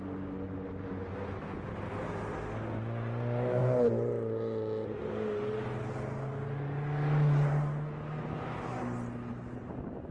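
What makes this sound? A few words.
car engine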